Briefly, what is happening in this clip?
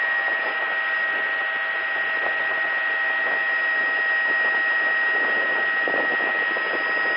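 Steady hiss carrying a constant high whine: an aircraft's cabin noise heard through the crew's intercom line.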